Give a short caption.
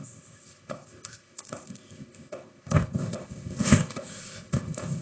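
A kitchen knife cutting through a very small pineapple near its crown on a cutting board.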